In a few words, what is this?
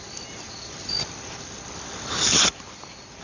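insects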